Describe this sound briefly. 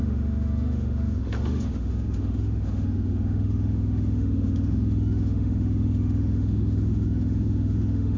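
Side-by-side utility vehicle's engine running steadily as it drives, a loud, even low drone.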